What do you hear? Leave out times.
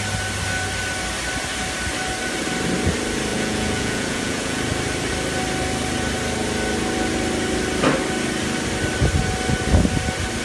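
Oasis XP touchless in-bay automatic car wash spraying an SUV on its wax pass: a steady hiss of spray over the pump's steady whine.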